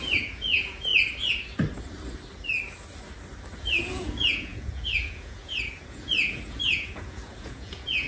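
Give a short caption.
Very young kitten mewing.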